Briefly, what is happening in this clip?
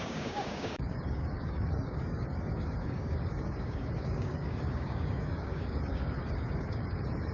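Steady rush of a hailstorm: hail and heavy rain falling, with wind.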